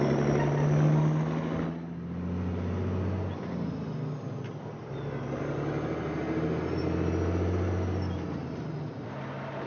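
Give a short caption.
Semi truck's diesel engine running on the road, a steady drone that jumps to a new pitch several times.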